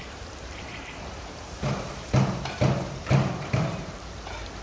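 Giant plov kazan sizzling steadily under a layer of chickpeas. From about two seconds in, a long-handled steel skimmer pushes across the food and the pan in five quick strokes, about two a second.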